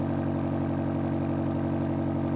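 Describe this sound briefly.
2023 BMW XM's 4.4-litre twin-turbo V8 running at idle at the exhaust tips. It holds a steady, higher idle.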